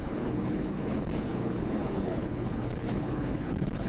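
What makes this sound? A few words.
bus engine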